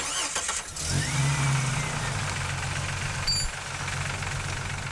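A Jeep Wrangler TJ engine starting: a burst of cranking noise, then it catches about a second in and runs steadily at idle.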